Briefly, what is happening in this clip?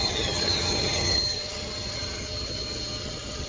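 Table saw running and cutting a plywood panel as it is fed through the blade.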